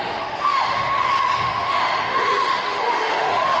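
Basketball being dribbled on a hardwood gym floor as players run up the court, with a long high squeal through the middle.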